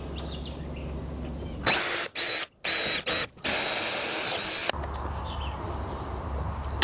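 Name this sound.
cordless drill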